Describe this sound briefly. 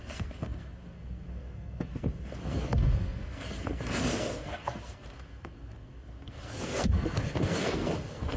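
A few knocks and thumps from hinged under-seat storage lids on a pontoon boat's vinyl couches being opened and handled.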